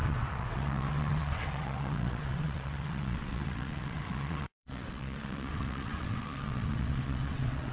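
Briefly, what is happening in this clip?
Turbocharged Honda D16 four-cylinder engine running steadily, heard in several short clips joined by abrupt cuts.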